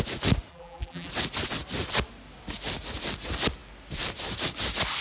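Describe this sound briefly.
Fingertips rubbing and scratching through hair on the scalp during a head massage, in quick repeated strokes with a few short pauses.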